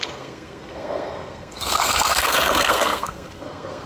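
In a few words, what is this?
dog wading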